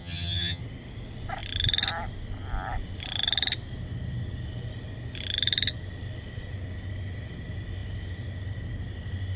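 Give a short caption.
Frogs calling.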